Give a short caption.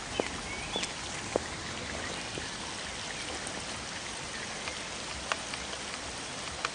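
Steady hiss of rain and running water, with individual drops pattering close by, a few of them sharp and louder.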